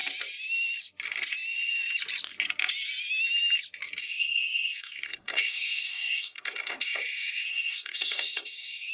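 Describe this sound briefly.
T20 Torx screws being turned out of the plastic trim of an LED headlight housing with a screwdriver.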